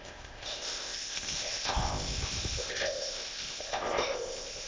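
Raw rump steak sizzling as it is laid on the hot grate of a gas grill preheated to 200 degrees, for searing. The loud, steady sizzle starts suddenly a little over half a second in.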